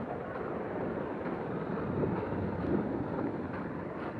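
A bus driving through slush on a hail-covered road: steady noise of its tyres in the slush and its engine.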